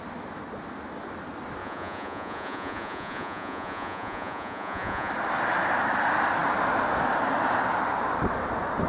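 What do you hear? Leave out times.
Twin turbofan engines of a Cessna Citation CJ3+ business jet on landing approach.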